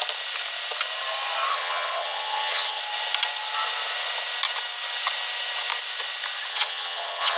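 Sped-up workshop sound of tools and small parts being handled on an opened Pfaff Performance Icon computerized sewing machine during servicing: scattered quick clicks and taps, the sharpest a little under five seconds in. Faint wavering tones come and go in between.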